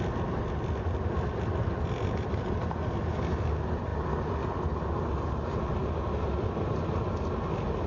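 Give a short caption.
A moving car's steady road noise, with a heavy low rumble that runs on unbroken.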